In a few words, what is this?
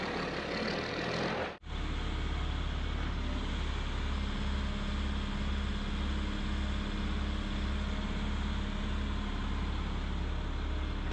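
dump truck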